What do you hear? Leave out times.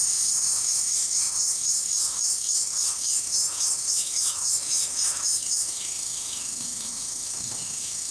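High-pitched insect chorus.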